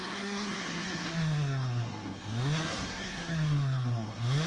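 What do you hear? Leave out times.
MK5 VW Jetta's 2.5 L five-cylinder engine revved a dozen or so times in quick succession, each rev climbing and falling back.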